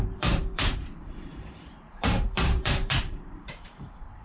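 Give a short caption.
Mallet striking a chisel, chopping out the waste between two saw cuts in a wooden board. The blows come in four bursts of quick strikes with short pauses between.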